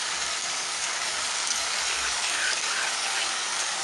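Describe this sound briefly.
Sausages and sliced onions sizzling in a frying pan.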